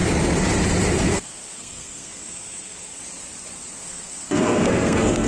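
Loud running noise and rumble of a passing train at close range, broken by a sudden drop about a second in to a quieter steady hiss, then loud again near the end with a few sharp clicks.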